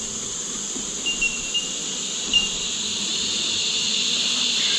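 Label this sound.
insects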